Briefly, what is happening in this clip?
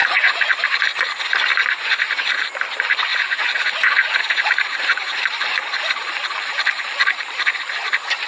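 A hooked kerandang snakehead being fought on a baitcasting rod and reel. A few sharp clicks come first.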